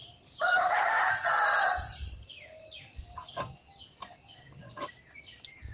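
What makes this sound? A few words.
rooster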